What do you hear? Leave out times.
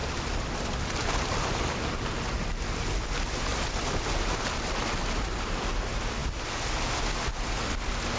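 Strong wind buffeting the microphone.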